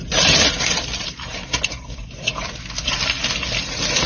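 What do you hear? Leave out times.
Fast-food paper wrappers and packaging crinkling and rustling as they are handled, in irregular bursts with quieter stretches between.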